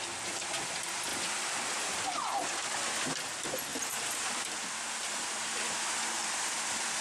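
Steady rush of a waterfall pouring into the sea, growing a little louder toward the end, with a few knocks on the boat's deck.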